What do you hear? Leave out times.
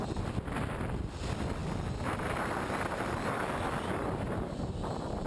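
Loud, steady rumble of a running tram's vibration carried up the trolley pole into a pole-mounted camera, mixed with wind on the microphone.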